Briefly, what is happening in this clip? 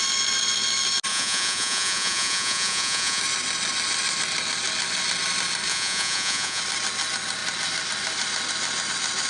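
Band saw running steadily while cutting a pine board: a continuous motor hum with the blade noise of the cut over it.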